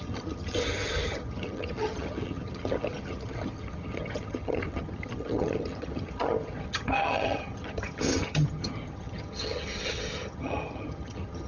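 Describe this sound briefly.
A person eating spicy instant ramen noodles close to the microphone: intermittent slurping and chewing, with a few sharp clicks scattered through.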